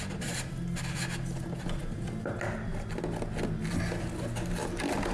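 Hand handling of a Jeep Gladiator's top-mounted oil filter housing cap and filter as the old filter is worked out of the cap: light rubbing and scattered small clicks, with a sharp click about two and a half seconds in. A steady low hum runs underneath.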